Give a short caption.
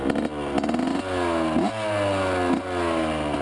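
Honda CR85 big-wheel's two-stroke 85cc engine being kick-started: two brief bursts.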